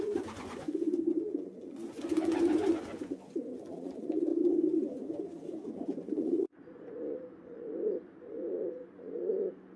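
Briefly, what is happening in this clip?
Pigeons and doves cooing in several spliced clips. First comes low, overlapping cooing.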